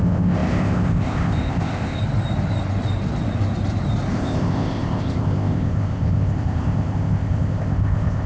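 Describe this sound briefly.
Highway traffic: heavy trucks and cars passing with engine drone and tyre noise.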